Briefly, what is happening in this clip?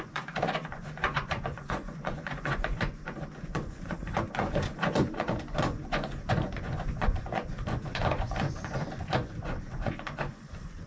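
Irregular metallic clicks, taps and rattles of metal conduit fittings being handled at a breaker panel: a 3/4-inch chase nipple fitted through the panel's bottom knockout and threaded into an LR conduit body.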